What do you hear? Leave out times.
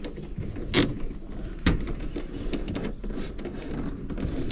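Hands handling wiring in a heat pump's electrical compartment: rustling of wires and sleeves with scattered clicks and taps of wire ends and metal.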